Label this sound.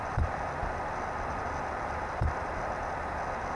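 clicks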